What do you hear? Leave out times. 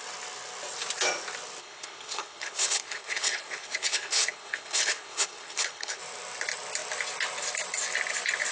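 Metal parts of a portable band saw's chain drive handled during reassembly.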